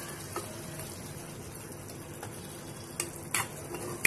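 Chicken curry with its stock just added, sizzling in a pan as it is stirred. A few sharp clicks of the spoon against the pan come near the end.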